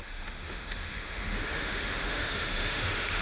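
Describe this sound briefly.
Hurricane wind buffeting the microphone over heavy storm-surge surf, with waves breaking against a wrecked wooden dock.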